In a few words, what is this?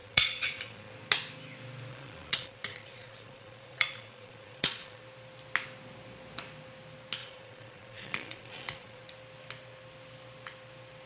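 spoon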